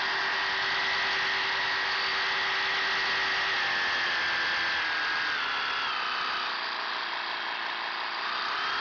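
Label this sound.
jigsaw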